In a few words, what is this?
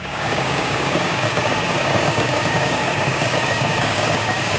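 food processor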